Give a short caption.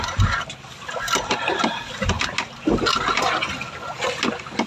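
Water slapping against the hull of a small wooden fishing boat at sea, with irregular knocks and clicks scattered throughout.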